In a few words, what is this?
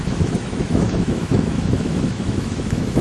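explosion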